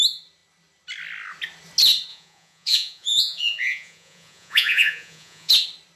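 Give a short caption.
Caged oriental magpie-robin singing loudly.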